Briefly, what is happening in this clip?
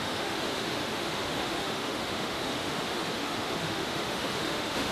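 Fast-flowing river rushing steadily over rapids, an even noise of water with no breaks.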